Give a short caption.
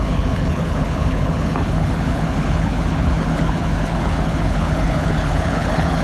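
Engine of a 1946 Ford jailbar truck on a 2000 Mercury Mountaineer chassis idling steadily, an even low hum without revs.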